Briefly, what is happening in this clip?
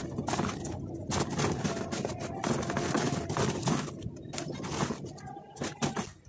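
Hands mixing soil and cow-dung manure inside a fabric grow bag: irregular scratchy rustling and crunching.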